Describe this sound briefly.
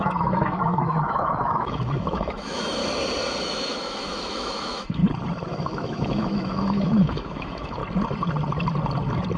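Underwater scuba breathing.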